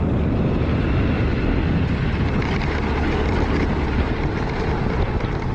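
Steady rumble of a moving road vehicle, with wind buffeting the microphone.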